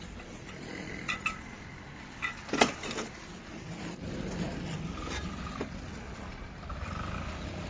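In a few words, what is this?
angle grinder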